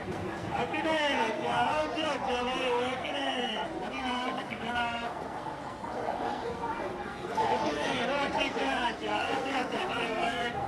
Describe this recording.
selling sound in the Sunset Market, Sony ECM-MS907, Sony Hi-MD MZ-RH1